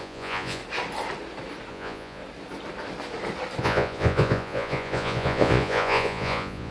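Two dogs play-wrestling on a couch: scuffling of paws and bodies on cushions and blankets, with dog play noises, getting busier and louder from about four seconds in.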